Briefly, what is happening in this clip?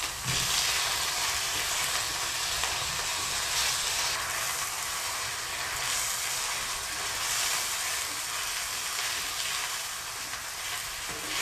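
Entrecote steaks sizzling in hot oil in a pan, starting abruptly as the meat goes in, with a wooden spatula stirring and turning them.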